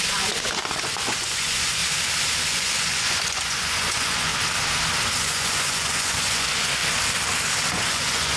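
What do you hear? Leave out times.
Pak choy and tofu sizzling in a hot nonstick frying pan as they are stir-fried with a wooden spatula: a steady frying hiss with the stirring mixed in.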